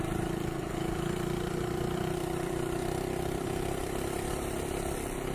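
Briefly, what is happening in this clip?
The Ghost 212cc single-cylinder engine of a minibike, running steadily while the bike is ridden at moderate speed. Its note dips and picks up a little a few times as the throttle is eased and reopened.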